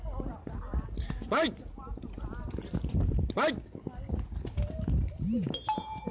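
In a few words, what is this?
footsteps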